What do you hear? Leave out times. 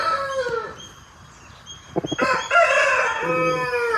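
Aseel roosters crowing.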